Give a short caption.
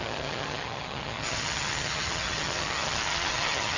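Steady assembly-hall noise.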